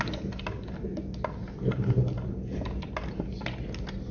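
Pegged chess pieces on a wooden tactile chessboard clicking and tapping as hands feel over them and fit them into the board's holes: a scatter of light, irregular clicks.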